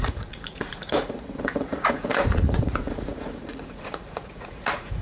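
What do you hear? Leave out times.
Small cardboard retail box being opened and handled.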